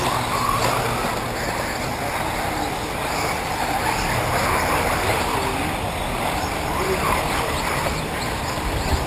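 Electric 1/8-scale RC buggies running around a dirt track, a steady whirring haze with faint voices mixed in.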